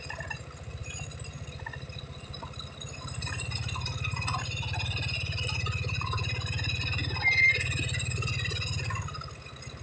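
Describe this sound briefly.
Car engine idling and pulling away gently in stop-and-go traffic, heard from inside the cabin. Its steady low hum swells and fades as the car creeps forward and stops, with light rattles from the car's interior.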